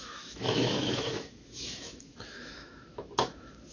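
A breathy exhale close to the microphone, then a couple of short, light clicks of plastic Lego models being set down on a table about three seconds in.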